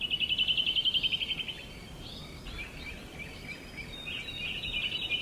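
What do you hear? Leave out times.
Outdoor ambience of fast pulsing trill calls from animals, rising and fading in three bouts.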